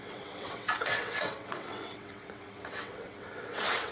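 A few faint ticks and light taps of metal motorcycle parts being handled, a small cluster about a second in and single ones later.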